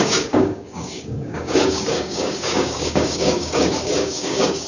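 Chalk scratching on a blackboard as words are written out, in a run of short, irregular strokes with brief pauses between them.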